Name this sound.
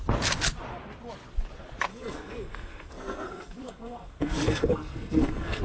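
voices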